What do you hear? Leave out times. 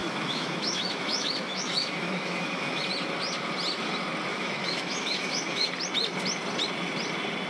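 Small birds chirping in quick short calls over a steady outdoor background.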